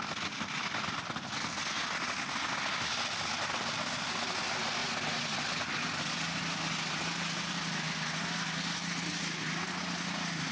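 Pulling tractor's turbocharged, alcohol-fuelled engine running at full power under the load of the weight sled, loud and steady, with a steady low drone coming in about halfway through.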